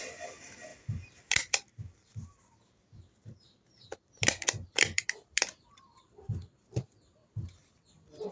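Small handheld stapler snapping shut as it drives staples through folded banana leaves: sharp snaps, two about one and a half seconds in and a quick run of four from about four seconds in. The banana leaves rustle as they are handled at the start.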